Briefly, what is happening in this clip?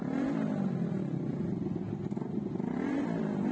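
Yamaha R15's single-cylinder engine through an SC Project aftermarket exhaust, loud.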